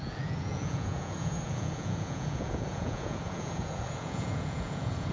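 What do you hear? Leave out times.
Vögele Super 1800-2 tracked asphalt paver on the move, its diesel engine running steadily.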